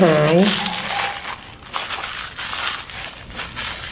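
Plastic bag wrapping around a potted caladium crinkling softly in irregular bursts as it is handled and unwrapped by hand.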